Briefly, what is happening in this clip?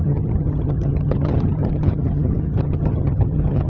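Strong wind blowing across the camera microphone: a loud, continuous low rumble that rises and falls slightly in level.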